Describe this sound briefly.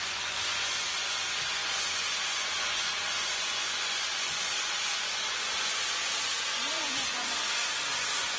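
TCDD 56548 steam locomotive standing with steam venting out low by its driving wheels in a steady, loud hiss.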